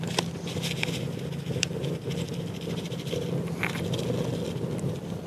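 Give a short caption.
Wood fire crackling under a cauldron, with scattered sharp clicks and pops.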